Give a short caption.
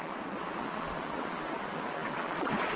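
River water running steadily, with a few brief louder noises.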